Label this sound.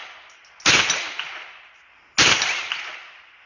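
rifle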